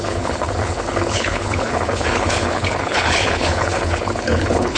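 Biryani water with chicken boiling hard in an aluminium pot, a steady bubbling and popping, while raw rice is spooned into the boiling liquid.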